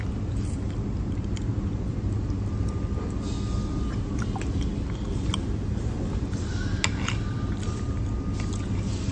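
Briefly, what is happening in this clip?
Chewing and a metal fork clinking and scraping in a ceramic bowl of creamy penne.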